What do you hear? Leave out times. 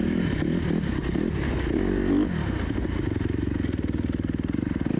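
Kawasaki KX250X dirt bike's four-stroke single-cylinder engine revving up and down continuously as it is ridden on a trail.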